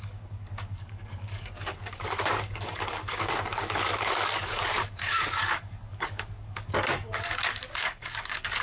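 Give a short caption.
Plastic packaging and a cardboard box being handled.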